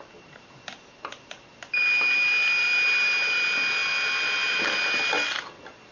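Cordless drill running steadily for about three and a half seconds with a high whine, its small bit drilling a pilot hole through the thin painted plastic of a model truck cab, then stopping. A few light handling clicks come before it starts.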